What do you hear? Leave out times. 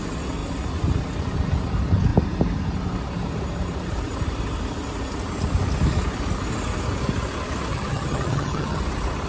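A vehicle engine idling steadily.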